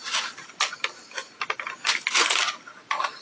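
Scattered small, sharp plastic clicks and brief crinkles from handling a bagged Beyblade top and its plastic launcher, with a small cluster of clicks about two seconds in.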